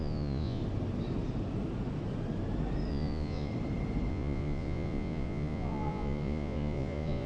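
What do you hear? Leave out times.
MTR Tuen Ma Line electric trains running through the station behind platform screen doors: a steady rumble of wheels and motors.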